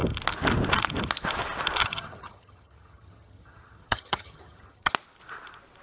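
Player running on grass: heavy footfalls, gear rustle and wind on the microphone. These stop about two and a half seconds in. Then come four sharp cracks, one pair about a second after the running stops and a quicker pair about a second later.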